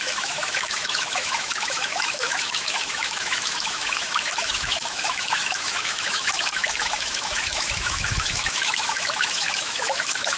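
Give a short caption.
Steady faint hiss like trickling water, with a few soft low thumps along the way.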